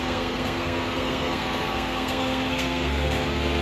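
Steady mechanical hum of a running machine, a whir with a constant pitch over a soft hiss, with a low rumble growing in the last second.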